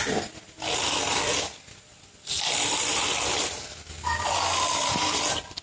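Goat being hand-milked into a small steel pot: milk squirting into the pot in spurts about a second long, with short gaps between them.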